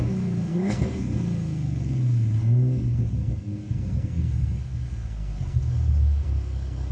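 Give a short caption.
2017 Ford Mustang's 3.7-litre V6 through an aftermarket Flowmaster exhaust, idling steadily.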